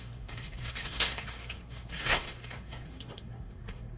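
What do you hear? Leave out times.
Plastic shrink-wrap and cardboard of a Panini Select basketball hobby box being torn and opened, with irregular crinkling and rustling as the card packs are handled.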